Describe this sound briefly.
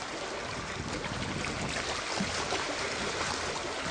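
Water lapping and splashing: a steady wash with scattered small splashes.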